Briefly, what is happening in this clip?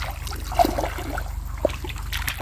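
Shallow lake water sloshing and splashing around a person's legs as he wades in.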